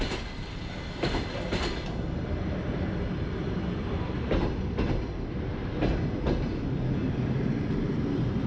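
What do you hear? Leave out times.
Passenger coaches of a departing train rolling past at low speed, their wheels clacking irregularly over the rail joints above a steady rumble.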